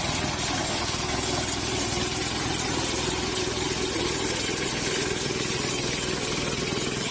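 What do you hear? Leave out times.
Mini walk-behind corn harvester driven by a single-cylinder diesel engine, running steadily under load as it takes in and strips corn stalks, with a constant mechanical clatter over the engine.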